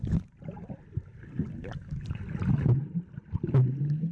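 Muffled underwater sound picked up by a submerged camera: low rumbling water movement from a swimmer close by, with scattered knocks and bumps against the camera.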